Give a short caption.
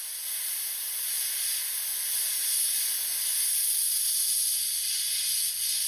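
Airbrush spraying paint: a high, steady hiss of air that starts and stops as the trigger is worked.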